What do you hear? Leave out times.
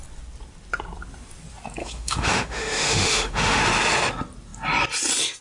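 Close-miked eating sounds: wet chewing and mouth clicks while eating spicy stir-fried Buldak noodles.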